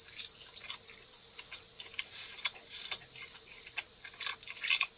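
A man chewing a mouthful of pulled pork sandwich, heard as irregular soft clicks and smacks of the mouth, several a second.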